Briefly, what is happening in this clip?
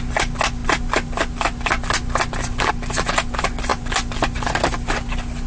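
A deck of tarot cards being shuffled hand to hand.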